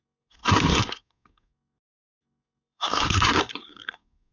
Sound effects > Natural elements and explosions
sounds of rock movements from a plant tray. emulating someone scraping on the ground, dragging objects or rock falling sounds.